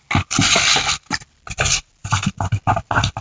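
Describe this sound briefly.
Paper-and-plastic snack packaging rustling and crinkling in irregular bursts as it is handled.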